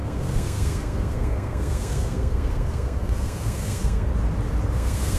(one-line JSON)
{"title": "berlin, am treptower park: gartencenter - A100 - bauabschnitt 16 / federal motorway 100 - construction section 16: garden centre", "date": "2011-06-15 19:21:00", "description": "soundwalk through a garden centre\nthe federal motorway 100 connects now the districts berlin mitte, charlottenburg-wilmersdorf, tempelhof-schöneberg and neukölln. the new section 16 shall link interchange neukölln with treptow and later with friedrichshain (section 17). the widening began in 2013 (originally planned for 2011) and shall be finished in 2017.\nsonic exploration of areas affected by the planned federal motorway a100, berlin.\njune 15, 2011", "latitude": "52.49", "longitude": "13.46", "altitude": "38", "timezone": "Europe/Berlin"}